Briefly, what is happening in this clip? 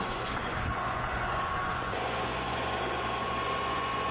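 Kubota L3901 compact tractor's three-cylinder diesel engine running steadily while its front loader pushes a pile of wood chips.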